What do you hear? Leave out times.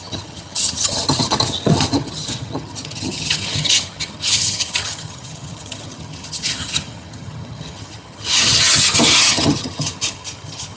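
Sheet of origami paper being folded in half into a triangle and creased by hand.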